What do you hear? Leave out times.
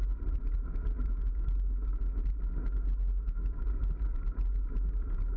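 Mountain bike rolling along a gravel forest track, heard from a ride-mounted camera: a steady low rumble of tyres on gravel and wind on the microphone, with a faint steady hum above it.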